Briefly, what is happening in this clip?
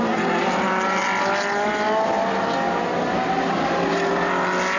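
Ferrari 458 Challenge race cars' naturally aspirated V8 engines running at high revs, their pitch climbing in long rises as the cars accelerate through and out of the corners.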